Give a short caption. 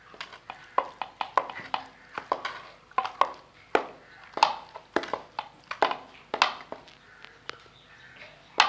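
Hands slapping and squishing spice marinade into whole raw chickens in a metal pan.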